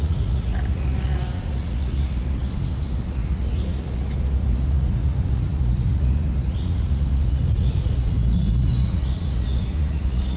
Forest, Biała Wielka, Poland - (339 ORTF) Forest atmosphere
The atmosphere from the forest - afternoon in July.
Recorded with internal mics of Sony PCM D100
powiat częstochowski, województwo śląskie, Polska, July 2018